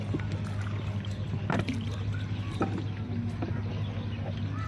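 Paddling a small wooden boat on still water: a few sharp wooden knocks of the paddle against the hull, the loudest about one and a half seconds in and a lighter one a second later, over a steady low hum.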